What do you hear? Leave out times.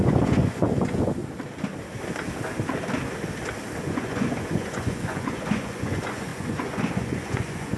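Hamada E47NP offset printing press running, a steady mechanical clatter and hiss full of rapid clicks from its moving parts.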